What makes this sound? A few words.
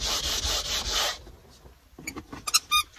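scrubbing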